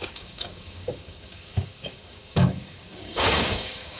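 A few light clicks and taps as a boat's deck storage-box lid is handled, then one sharp knock about two and a half seconds in as it is shut, followed by a short rustle.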